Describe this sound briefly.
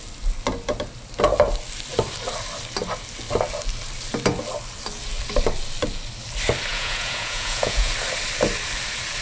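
Chunks of raw stew meat knocked from a plate into a pot of onions frying in oil.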